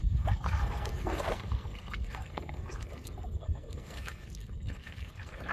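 Hands digging through soft, wet mud at the water's edge for mud clams, squelching and sloshing mud and muddy water in irregular bursts, busiest in the first couple of seconds.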